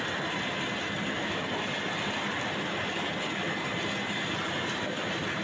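Screw oil press (expeller) running steadily under load while pressing mustard seed: its electric motor and pressing screw make a loud, even mechanical din with a faint high whine.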